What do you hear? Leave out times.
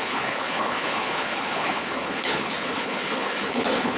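Sharp knocks of a wooden board and a bar clamp handled on a plywood sled base, three of them.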